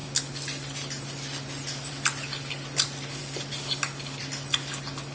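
A man chewing a mouthful of crisp, slightly underripe watermelon: about seven soft, crunchy clicks scattered irregularly over a steady low hum.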